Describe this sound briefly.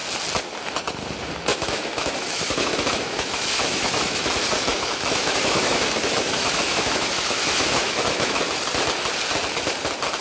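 Aerial fireworks going off in a continuous barrage: a dense, unbroken run of bangs and crackles with no pause.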